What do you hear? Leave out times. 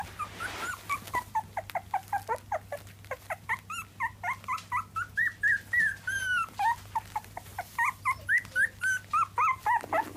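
Litter of three-week-old miniature dachshund puppies whimpering and squeaking.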